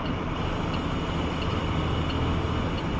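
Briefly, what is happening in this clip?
Engine and tyre noise from inside a vehicle driving at low town speed.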